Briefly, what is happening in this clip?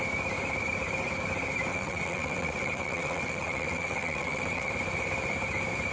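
John Deere V451R round baler running, its rollers turning: a dense, steady mechanical noise with a constant high-pitched whine over it.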